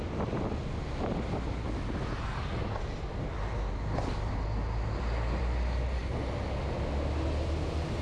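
Steady low rumble of an intercity bus on the move, its engine and road noise heard from inside the passenger cabin, with wind noise on the microphone.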